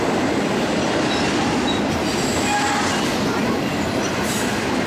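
Double-stack intermodal train's loaded well cars rolling by: a steady rumble and rattle of wheels on rail, with a few brief, high wheel squeals.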